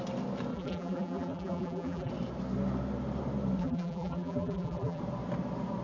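Steady hum of a car's running engine heard inside the cabin, with a few faint clicks scattered through it.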